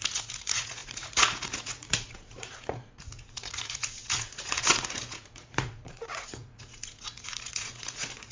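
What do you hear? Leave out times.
Plastic trading-card pack wrappers crinkling and crumpling as they are handled.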